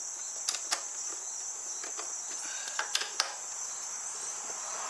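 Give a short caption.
Steady high-pitched insect buzz, with scattered clicks and knocks of hand tools and plastic body parts as a scooter is taken apart.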